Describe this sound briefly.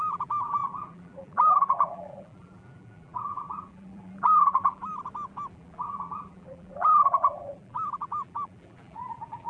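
Zebra dove (perkutut) cooing in short phrases: a quick cluster of higher notes that drops into lower, rolling coos.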